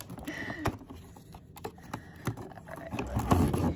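Cardboard advent calendar door being pushed in and torn open along its perforations: a run of small cracks and scraping cardboard rustles, louder near the end as the door comes free.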